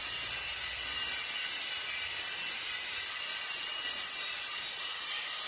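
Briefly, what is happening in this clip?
Handheld angle grinder grinding a welded steel angle-iron frame.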